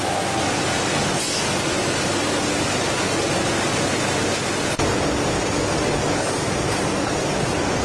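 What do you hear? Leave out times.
Steady, loud machine noise with no clear rhythm.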